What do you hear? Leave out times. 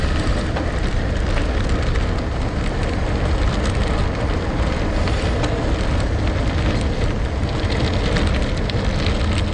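Gravel bike being ridden: tyres rolling over the ground in a steady, unbroken noise with a heavy low rumble.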